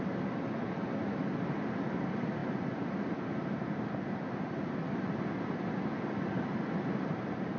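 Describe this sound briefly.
Steady drone of an aircraft in flight heard from inside the cockpit: engine and airflow noise at a constant level, with no change in power.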